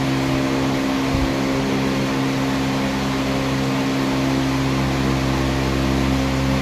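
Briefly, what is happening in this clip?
Steady low mechanical hum with several even tones running without change, with a few faint clicks.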